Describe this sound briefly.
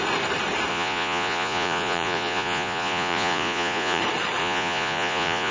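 ENZOO electric burr coffee grinder switched on and running steadily, its motor driving the burrs through a hopper of coffee beans. The sound starts at once and holds an even level throughout.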